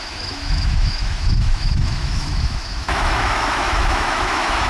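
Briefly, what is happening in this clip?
An insect trills steadily on one high, rapidly pulsing note.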